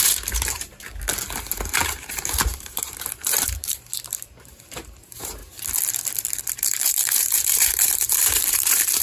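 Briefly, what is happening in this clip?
Cardboard hanger box torn open and the plastic wrap torn and crinkled off a stack of trading cards, in repeated noisy bursts.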